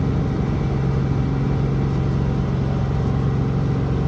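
Helicopter engine and rotor running steadily, heard from inside the cabin: a loud, even low hum with rapid pulsing.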